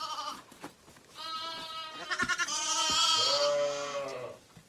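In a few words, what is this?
lamb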